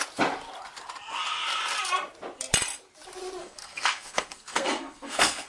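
Clinks and taps of a spoon and small containers being handled, with one sharp click about two and a half seconds in.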